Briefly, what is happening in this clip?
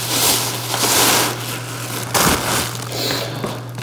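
Plastic bag crinkling and rustling as it is handled and pulled open.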